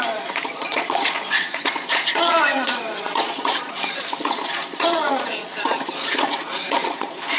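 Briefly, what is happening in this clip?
Clay-court tennis rally.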